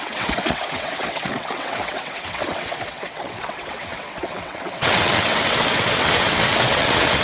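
Shallow river flowing, with some low knocks. About two-thirds of the way through it cuts abruptly to the louder, steady rush of a small waterfall pouring over rocks.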